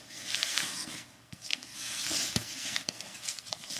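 Soft rustling of handling, with a few sharp light clicks and taps.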